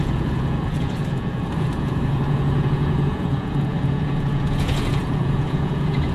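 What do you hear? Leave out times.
2011 MCI D4505 coach's Cummins ISM inline-six diesel engine running with a steady low hum.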